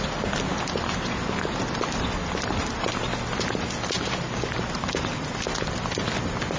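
Footsteps of two people walking on a paved sidewalk: a quick, uneven run of sharp shoe clicks, a few each second.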